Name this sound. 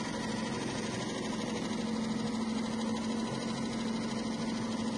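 soybean dehuller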